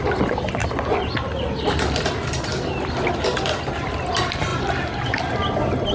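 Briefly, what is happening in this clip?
A group of yellow ducklings peeping over and over in short high calls while they paddle and splash in a basin of water, with occasional sharper splashes.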